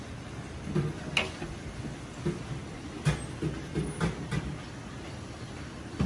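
Metal ladle knocking and scraping against a wok, a string of irregular clanks as stir-fried noodles are scooped out and plated, over a steady kitchen rumble.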